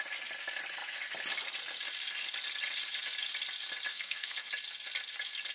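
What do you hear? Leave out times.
Deer leg meat searing in hot oil in a pan, sizzling steadily.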